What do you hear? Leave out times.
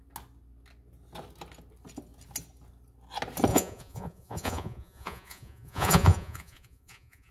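Scattered clicks and knocks of a Motorcraft AGM car battery being handled and set in place in the engine bay.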